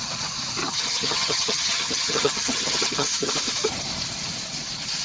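Sliced onions, chillies and curry leaves for seeni sambol frying in a metal pan with a steady sizzle, while a spatula stirs them, scraping and tapping irregularly against the pan.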